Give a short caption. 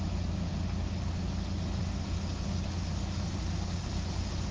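Case IH 2388 combine running steadily while harvesting corn: a constant engine hum under a dense hiss from the machine.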